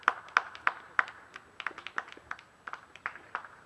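A small group of people clapping: quick, uneven hand claps, densest in the first second or so, then thinning out and stopping near the end.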